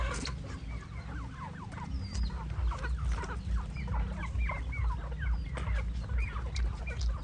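Free-ranging domestic chickens clucking, many short calls overlapping several times a second. A low, regular pulsing runs beneath, about three pulses a second.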